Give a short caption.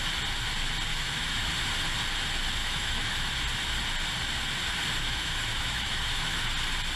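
Single-engine Cessna's piston engine and propeller running steadily during the approach to landing, mixed with a loud, even rush of wind over a camera mounted on the outside of the fuselage.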